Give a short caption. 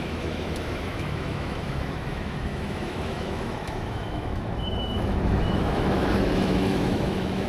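City street traffic.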